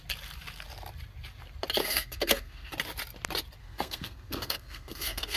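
Irregular scrapes and knocks of hand tools on a freshly cast concrete ring and its steel mould: a small trowel smoothing the wet concrete top, then a T-handle key working the mould's lock.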